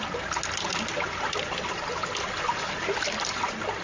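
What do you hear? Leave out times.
Shallow stream trickling steadily over rocks.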